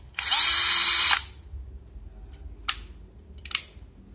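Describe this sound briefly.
Bosch cordless drill's motor spinning up and running in about nine short trigger pulls, each starting with a quick rising whine.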